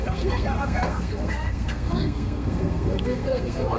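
Boat engine running with a steady low rumble, under people talking.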